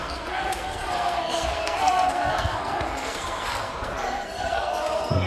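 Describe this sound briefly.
Cloth dodgeballs bouncing and smacking on a wooden sports-hall floor in repeated short knocks, with players' voices calling out around them in the large hall.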